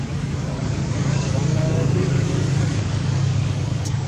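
Steady low engine rumble of a motor vehicle, growing a little louder about a second in, with faint distant voices.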